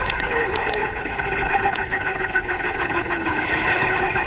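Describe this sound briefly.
Electric go-kart's motor whine, heard on board. Its pitch rises and falls again and again with the kart's speed, with a steadier higher whine above it.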